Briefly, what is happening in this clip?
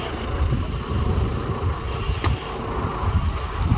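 Wind buffeting the microphone in a constant, uneven low rumble.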